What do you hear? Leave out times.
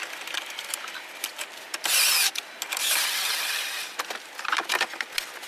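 Clicks and rattles of a Ford F-150's plastic dash trim and wiring connectors being handled and snapped back into place.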